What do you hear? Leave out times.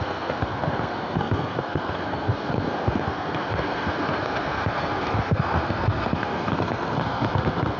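Heavy cloudburst rain pelting a flooded street and standing water: a dense steady hiss full of sharp drop impacts.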